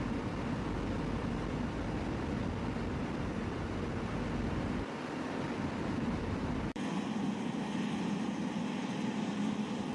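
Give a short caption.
MV-22 Osprey tiltrotor noise across edited cuts. First comes a gusty rush of rotor and turbine noise out on the flight line.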